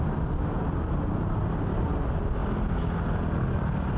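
Steady, loud noise of busy road traffic.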